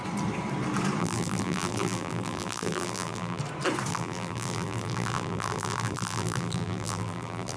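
A hamster's claws scrabbling and clicking on a wooden floor in light, irregular taps, over a steady low hum. The sound cuts off suddenly near the end.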